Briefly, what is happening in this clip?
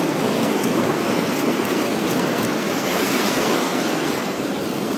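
Sea surf washing and foaming over shoreline rocks: a steady, even rush of water.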